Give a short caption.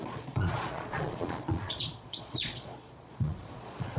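Cloth rustling with scattered knocks and thumps as a pile of hats and hoodies is handled in an empty bathtub.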